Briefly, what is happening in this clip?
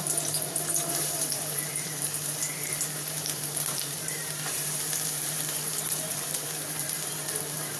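Chopped onion frying in hot oil in a metal kadhai: a steady sizzle with many small crackles.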